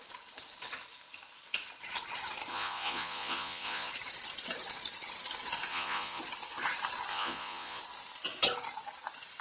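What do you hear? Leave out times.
Diced raw chicken breast and onions sizzling in hot oil in a wok, with a few sharp knocks of a spatula stirring.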